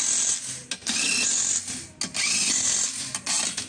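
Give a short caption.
Low-torque impact wrench running the transmission pump bolts down, a dozen or so short bursts of rapid hammering, several opening with a rising motor whine.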